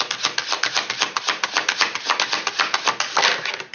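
A tarot deck shuffled by hand, the cards slipping from one hand into the other in a rapid run of crisp clicks, with a longer swish of cards near the end.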